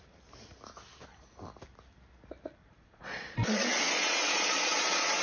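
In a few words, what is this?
dog dryer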